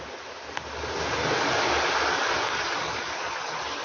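A steady rushing noise of air on the microphone, swelling about a second in and easing off toward the end, with a faint click at the start and another just under a second in.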